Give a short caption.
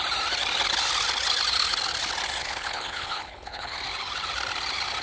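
Electric RC drift car running: a continuous high-pitched rattling whir of the small motor and sliding wheels that rises and falls in level.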